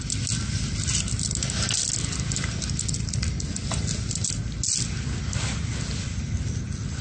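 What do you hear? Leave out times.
Scattered short wet squelches and slaps as small fish and a cast net are handled on mud, over a steady low rumble.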